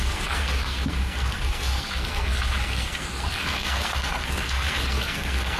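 Kayak paddling on calm water: the paddle dipping in with small splashes and trickling drips, over a low steady rumble.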